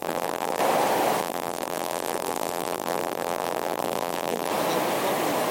Tottenham Marshes, London - The Beginnings of Storm Katie
The shotgun microphone was placed close to the ground, facing towards the River Lea Navigation inside a blimp. The sound of aircraft, trains and traffic were particular dominant but also hidden beneath the city noises was the rustling and squeaking of straw. I tried to capture the effect of the wind by placing it closer to the ground and plants.